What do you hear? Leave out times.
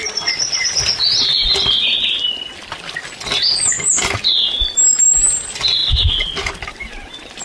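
Birds chirping over the splashing trickle of a thin stream of water poured from a miniature hand pump into a small pond.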